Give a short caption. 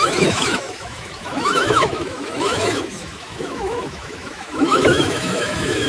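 Electric motor and gear whine of a scale RC crawler climbing a steep dirt slope, in throttle bursts whose pitch rises and falls with each one.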